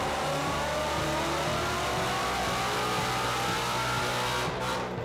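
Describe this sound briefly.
Supercharged 5.2-litre Ford Predator V8 in a Mustang making a full-throttle pull on a chassis dyno.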